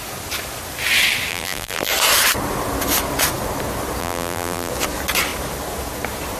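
Rustling and clicking handling noise from a phone camera being moved, loudest about two seconds in, with a few sharp clicks later, over a faint steady low hum.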